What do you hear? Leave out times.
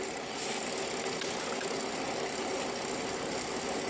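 Steady rolling and wind noise from a bicycle riding along an asphalt street.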